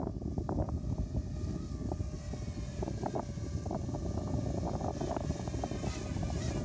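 Wind buffeting the microphone in irregular gusts, with the steady hum of a Jumper 266 quadcopter's Emax 2204 motors and triblade propellers running under it.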